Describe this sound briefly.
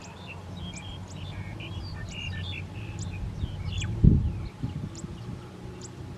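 Farm tractor engine running steadily at low speed, with birds chirping over it throughout.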